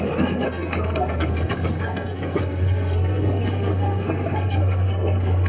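Small crawler bulldozer's diesel engine running with a steady low drone as it pushes dirt, with scattered light clinks and rattles over it.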